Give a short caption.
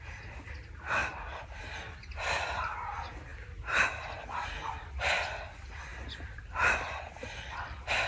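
A woman's hard breathing in time with sit-ups.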